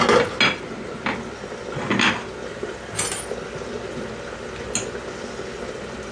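Kitchen clatter of a pot lid and wooden spoon on a stainless pot as the lid is lifted and a piece is scooped out: a cluster of quick clinks and knocks at the start, a louder clink about two seconds in, then a single sharp tick near five seconds.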